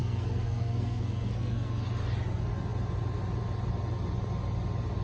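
A steady low hum over faint background noise.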